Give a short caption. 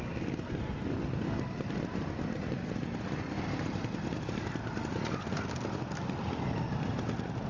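Trials motorcycle engine running at low revs with a rapid popping beat from the exhaust, and throttle blips as the bike is ridden through the section.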